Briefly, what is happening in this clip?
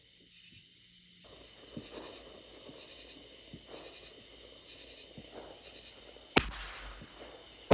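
Consumer fireworks going off: about a dozen sharp bangs at irregular intervals, a few in quick clusters, some echoing after the report. Crackling and hissing fill the gaps between them.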